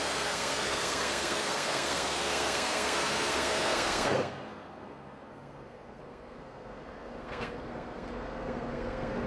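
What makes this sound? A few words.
gatling gun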